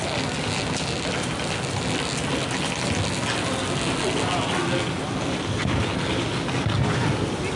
Poznan, Jana III Sobieskiego housing estate - afternoon match
an amateur soccer match played on a community field a warm Saturday afternoon. players taking a brake and then resuming the game.
1 March 2014, 12:15